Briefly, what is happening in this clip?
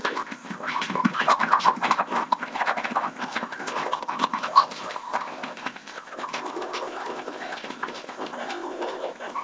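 A flock of laying hens and roosters clucking as they crowd a galvanized feeder.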